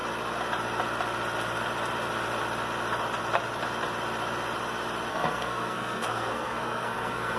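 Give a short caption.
Caterpillar 416E backhoe loader's diesel engine running steadily as its backhoe arm works through brush, with a few short cracks over the drone.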